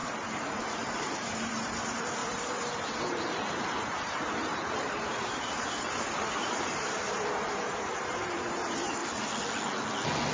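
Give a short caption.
A steady, very high-pitched shrill of crickets stridulating in a summer meadow. Faint wavering buzzes from passing bees and other flying insects come and go beneath it.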